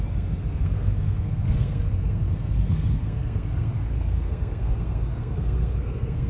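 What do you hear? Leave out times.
Road noise heard from inside a moving vehicle: a steady low rumble of engine and tyres, with a few louder swells and brief knocks.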